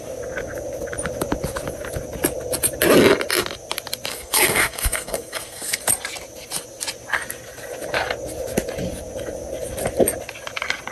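A small zippered case being handled and opened by hand: scraping, crinkling and scattered clicks, with two louder rustling bursts about two and a half and four seconds in.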